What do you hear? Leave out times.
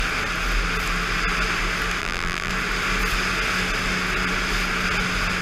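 Snowmobile engine running under way.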